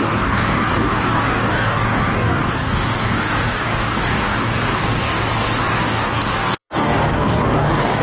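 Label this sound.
traffic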